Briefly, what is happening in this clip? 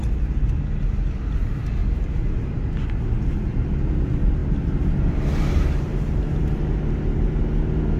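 Steady road and engine noise heard from inside a moving car's cabin.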